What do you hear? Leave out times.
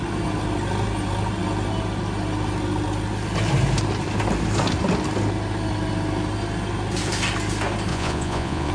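Vehicle engine sound running steadily with a low hum, the engine noise that goes with a toy backhoe loader working a gravel pile.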